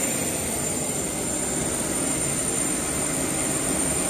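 Steady jet-turbine noise on an airport ramp: a continuous rush with a thin, high, unchanging whine over it.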